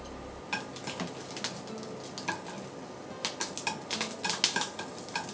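Wooden chopsticks clicking and tapping against a frying pan as small green peppers are turned, over a light sizzle of the peppers searing. The taps come thick and fast in the second half.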